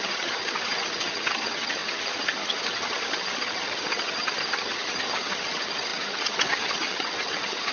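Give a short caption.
Steady rain falling.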